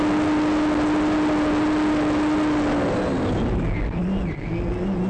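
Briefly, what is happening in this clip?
6-litre fuel-injected circuit race boat engine running flat out at steady high revs, over a rush of wind and water noise.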